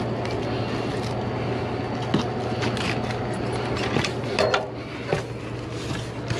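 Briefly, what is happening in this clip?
Gloved hands rummaging through trash in a dumpster: plastic bags and packaging crinkle and cardboard shifts, with scattered clicks and knocks. A steady low hum runs underneath.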